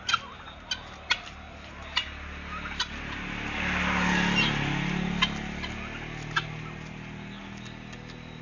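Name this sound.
poultry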